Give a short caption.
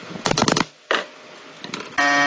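Pneumatic nail gun driving nails into pine slats: sharp shots, singly and in quick pairs, at irregular intervals.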